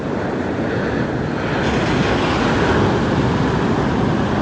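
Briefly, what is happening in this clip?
Surf and wind rushing over the microphone aboard a small outrigger fishing boat in heavy waves, with the boat's motor running underneath.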